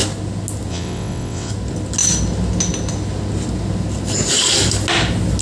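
Hands handling a bare HP ProBook 450 G5 laptop motherboard and its cables and connectors: a few sharp small clicks, about one and a half seconds in and again just after five, with a brief scraping rustle shortly before the last click, over a steady low hum.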